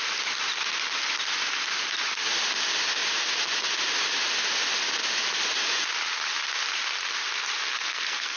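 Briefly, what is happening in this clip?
Steady rain falling on a campsite and on tent fabric.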